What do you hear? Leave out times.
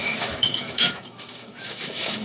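Chopsticks and ceramic bowls and mugs clinking and knocking on a table, a few separate sharp clicks.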